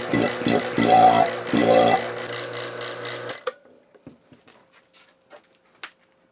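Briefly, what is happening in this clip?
Electric vacuum pump being test run on its new power cord: a few small clicks as it is plugged in and switched on.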